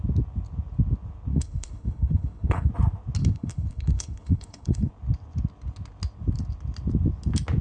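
Hard plastic Beyblade parts being handled and fitted into a 3D-printed layer: a string of small clicks and taps over low rubbing handling noise, with a quick run of sharper clicks near the end.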